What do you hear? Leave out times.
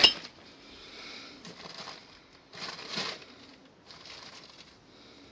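Shiny plastic bag crinkling and rustling in several bursts as a ferret pushes and burrows against it.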